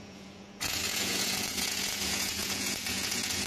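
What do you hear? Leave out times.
Manual metal arc (stick) welding: the electric arc crackling and sizzling.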